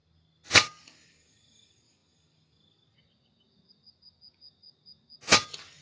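Two shots from a suppressed FX Impact M3 .22 PCP air rifle, each a sharp crack with a short ringing tail, about five seconds apart.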